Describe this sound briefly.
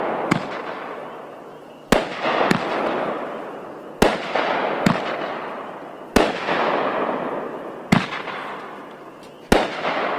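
Aerial fireworks bursting.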